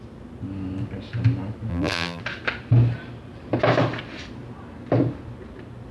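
Sharp metal clicks and knocks from the parts of a Mossberg Maverick 88 pump-action shotgun being handled as its receiver is stripped. There are about half a dozen separate clicks, bunched between about one and a half and five seconds in.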